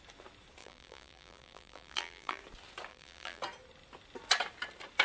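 A handful of irregular footsteps scuffing on packed earth and brick, beginning about two seconds in. The two sharpest steps come near the end.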